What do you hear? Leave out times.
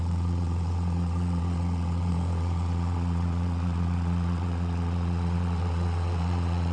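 Light single-engine propeller airplane's engine running steadily at takeoff power through the takeoff roll.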